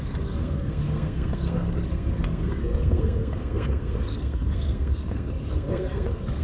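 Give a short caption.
Street ambience.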